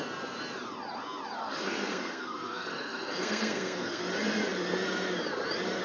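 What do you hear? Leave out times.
Twin 80 mm electric ducted fans of a Freewing F-14 model jet whining as the throttle is worked during a taxi test.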